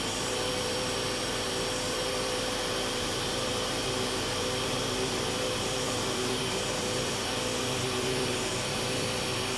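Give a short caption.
1995 Haas VF-3 CNC vertical mill cutting aluminium with an end mill: a steady machining whine of several held tones over a constant hiss, running unbroken.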